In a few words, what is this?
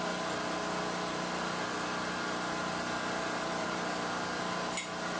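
motor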